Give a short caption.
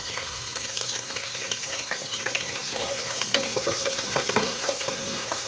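Chopped onion dropped into hot oil in a pot.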